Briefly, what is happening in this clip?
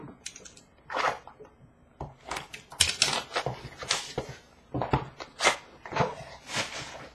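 Foil trading-card pack wrappers crinkling and being torn open, with cards handled and riffled: an irregular run of crackles and rustles.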